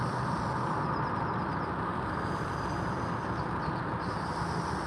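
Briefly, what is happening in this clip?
Steady hum of distant road traffic, even and unbroken.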